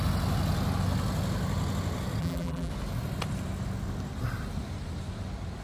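Road traffic: a passing motor vehicle's low engine rumble, loudest at first and fading gradually as it moves away.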